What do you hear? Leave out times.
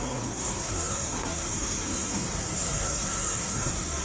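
Street traffic ambience.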